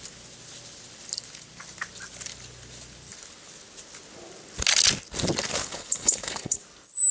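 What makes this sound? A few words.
bird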